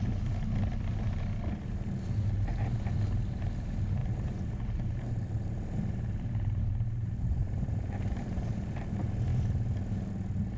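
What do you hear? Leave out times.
A small boat's motor running steadily with a low hum, mixed with wind on the microphone and water rushing past the inflatable hull, with scattered knocks and splashes.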